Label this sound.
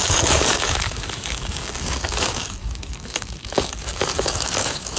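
dry leaves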